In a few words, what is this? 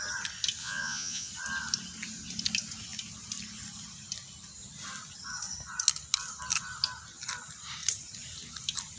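bird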